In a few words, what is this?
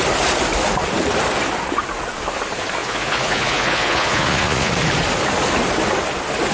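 ocean waves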